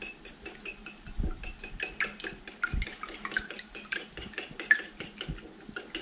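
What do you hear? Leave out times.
A fork beating raw eggs with milk in a bowl.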